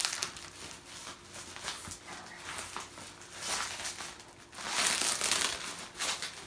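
Bubble wrap and packing tape crinkling and rustling as a cardboard box is pulled out of its wrapping, loudest about five seconds in.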